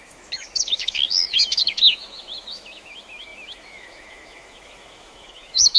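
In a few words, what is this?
toy tractor motor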